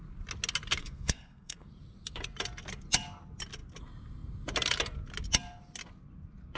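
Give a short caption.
Hand wrench ratcheting on lug nuts in short runs of sharp metallic clicks, stroke after stroke, as the wheel's lug nuts are tightened to torque. A low steady hum lies underneath.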